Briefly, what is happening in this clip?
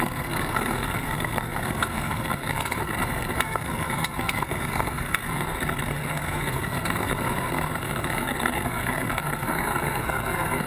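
Polaris RZR side-by-side driving steadily along a gravel and dirt track, heard from a camera on its bumper: the engine running under a loud, even wash of tyre and gravel noise.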